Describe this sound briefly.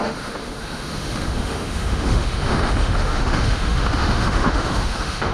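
Mountain bike ridden fast downhill on a dirt trail: wind rushing over the on-bike microphone, tyres running on dirt, and the bike rattling with sharp knocks over bumps and roots.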